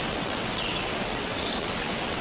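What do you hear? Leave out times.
Forest ambience: wind rustling through the leaves as a steady hiss.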